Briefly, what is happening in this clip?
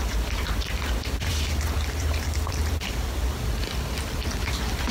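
Domestic cat eating wet canned cat food: faint chewing.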